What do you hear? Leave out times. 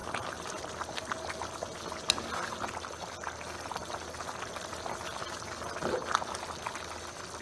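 A pot of beef stock (yakhni) boiling with rice in it, making a steady bubbling and popping.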